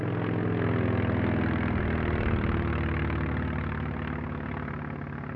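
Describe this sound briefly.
A large RC model aircraft's Laser 160 inline-twin four-stroke glow engine in flight, flying past.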